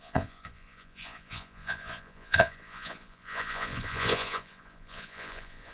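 Hand work on timber: wooden pieces knocking, with two sharper knocks and a second or so of scraping on wood past the middle.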